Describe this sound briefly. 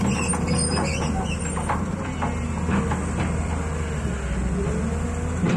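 Crawler excavator's diesel engine running steadily with a held whine, its steel tracks clanking as it drives toward the listener.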